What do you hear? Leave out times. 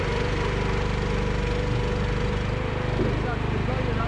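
Bosworth FP 480 F firewood processor's engine running steadily under load while the machine cuts and splits a log, with a few sharp wooden knocks.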